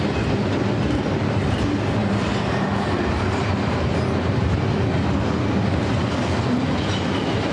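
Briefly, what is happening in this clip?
Double-stack intermodal freight train's container well cars rolling past, steel wheels running on the rails in a steady, loud, unbroken rush of noise.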